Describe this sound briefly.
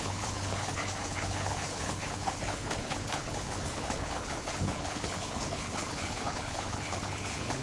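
Quick, soft hoofbeats of a Paso Fino horse gaiting on sand, over a steady low hum.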